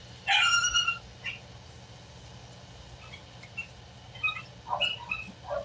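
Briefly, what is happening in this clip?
Dog whining in short high-pitched calls.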